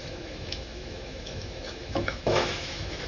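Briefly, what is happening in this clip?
Soft eating sounds: a few sharp mouth clicks and smacks while eating a boiled shrimp.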